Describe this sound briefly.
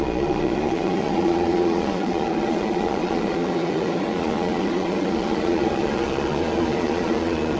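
Dennis Dart SLF bus engine heard from inside the saloon, loud because of a blown exhaust.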